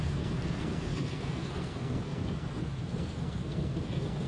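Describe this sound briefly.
Steady low rumble of a moving fairground ride, with wind buffeting the phone's microphone as the ride swings round.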